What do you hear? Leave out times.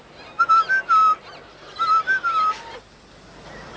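Rainforest ambience full of bird calls.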